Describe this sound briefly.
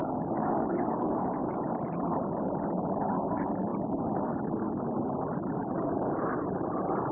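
Red Arrows BAE Hawk T1 jets, a steady roar from their turbofan engines.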